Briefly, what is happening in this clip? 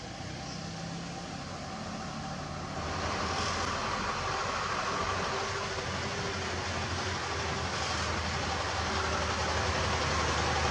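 Isuzu Giga FVZ 285PS self-loader truck's diesel engine running as the truck, carrying an excavator, drives slowly up and passes at close range.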